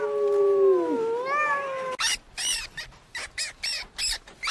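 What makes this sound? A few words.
kitten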